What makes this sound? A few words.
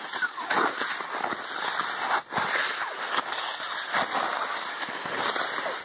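skis in snow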